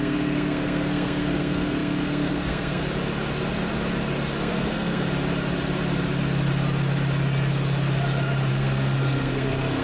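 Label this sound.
mechanical hum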